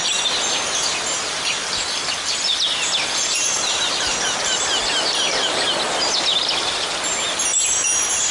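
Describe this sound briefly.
Wind chimes tinkling, many light high rings overlapping irregularly.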